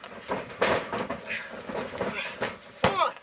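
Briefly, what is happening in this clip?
Voices around the ring.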